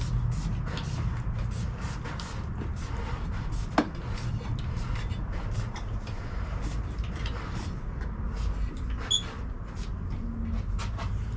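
Pump spray bottle spritzing CA glue activator onto the glued spider of a subwoofer being reconed: many short hisses in quick, irregular succession, with a single knock about three and a half seconds in. A low steady hum runs underneath.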